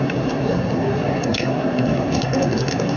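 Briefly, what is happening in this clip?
A person chewing chicken nuggets, with a few sharp clicks, over a steady low hum.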